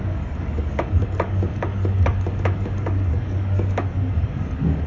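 Sharp metallic clicks, about two a second and somewhat uneven, as a truck's brake slack adjuster is turned to back off the brakes, over a steady low hum.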